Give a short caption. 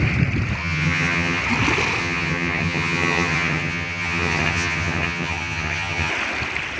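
Small wind-driven waves lapping and splashing on a stony lake shore, rising and falling unevenly, with wind rumbling on the microphone.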